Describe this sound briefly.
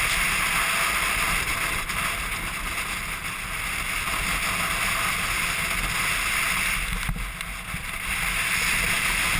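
Wind rushing over a helmet camera's microphone, mixed with the steady hiss and scrape of a snowboard riding fast over packed snow. A few sharp knocks break through along the way.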